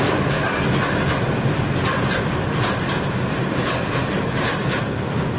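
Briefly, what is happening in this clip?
A train rolling past, its wheels clicking rapidly and steadily over the rail joints.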